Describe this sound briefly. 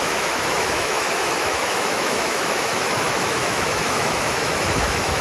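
Rapids of a fast river rushing over rocks: a steady, dense rush of white water.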